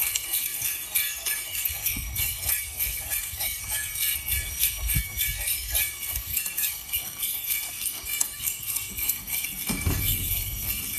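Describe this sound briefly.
Bells on a St Bernard's harness collar jingling steadily in quick rhythm as the dog trots pulling a sulky cart, over a low rumble of the cart rolling on pavement.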